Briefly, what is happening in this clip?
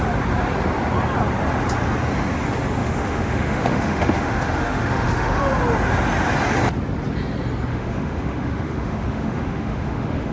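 City street traffic noise: a steady hiss of cars passing on the avenue.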